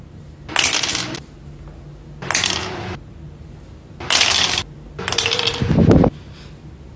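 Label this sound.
toy hammer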